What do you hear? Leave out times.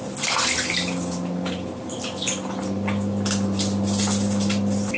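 A small brush scrubbing swimming crabs' shells in a basin of water: faint, short scratchy strokes with small splashes and drips.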